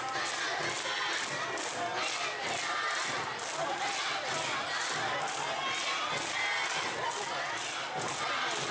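An Awa Odori dance troupe shouting its rhythmic dance calls (kakegoe) over the festival band's steady, quick metallic beat, about three strikes a second, typical of the kane hand gong.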